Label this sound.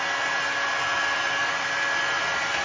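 sanding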